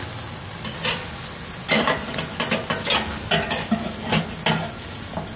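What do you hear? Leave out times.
Beef burger patties sizzling on a kettle grill grate, with a metal spatula scraping and clicking against the grate bars as the patties are slid over to the indirect zone.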